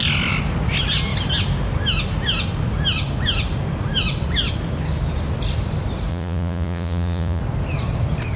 Kievitslaan, Rotterdam, Netherlands - Birds
A few birds on a sunny winter Sunday. Recorded with zoom H8